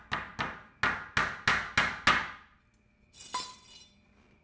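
Claw hammer driving a nail through a small steel mending plate into pine 2x4 lumber: about eight quick blows, roughly three a second, getting louder as the nail goes home, followed by a short clink.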